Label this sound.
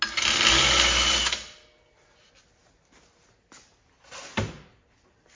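drill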